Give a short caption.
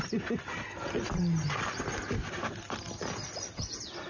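Scattered light knocks and taps from gear being handled in a boat, with a few brief low murmured voices early on.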